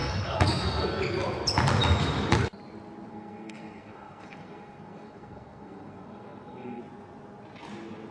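Basketballs bouncing on a hardwood gym floor, echoing through a large sports hall. The bouncing cuts off abruptly a little under three seconds in, leaving a much quieter stretch of faint voices.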